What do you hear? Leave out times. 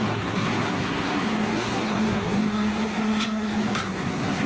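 Cat 980G wheel loader's diesel engine running under load.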